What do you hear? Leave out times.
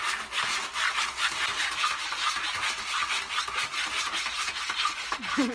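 A cat digging in a litter tray of pellet litter: a continuous rough scratching and rustling of the pellets, full of small clicks.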